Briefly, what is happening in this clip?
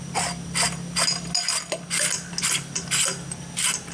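Brass check valve being screwed by hand onto a PVC threaded socket.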